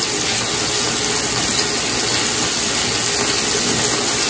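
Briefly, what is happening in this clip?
Sliced meat sizzling on a round electric tabletop grill plate, a steady hiss.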